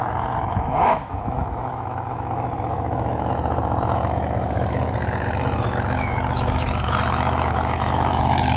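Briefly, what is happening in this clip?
A steady motor drone.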